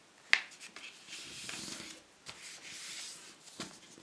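A sheet of A4 paper being folded, its crease pressed flat by fingertips: a sharp tap about half a second in, then soft rustling and rubbing as the fingers slide along the fold.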